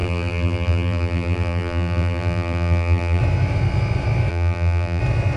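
Chinese diesel air heater running: a steady low hum and rumble from its burner and fan, with a few faint steady tones. It cuts off suddenly near the end.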